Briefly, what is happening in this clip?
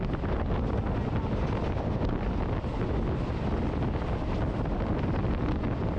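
Wind buffeting the microphone at the door of a moving passenger train, over the steady running noise of the train.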